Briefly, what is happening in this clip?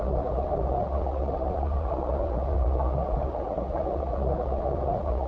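Steady, muffled underwater ambience of a shallow stream, as picked up by a submerged camera: an even watery hiss over a low rumble.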